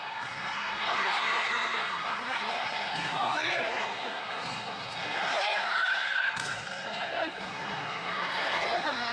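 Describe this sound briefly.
Indoor volleyball play in a large echoing hall: the ball being struck again and again, shoes squeaking on the court floor, and players and spectators shouting.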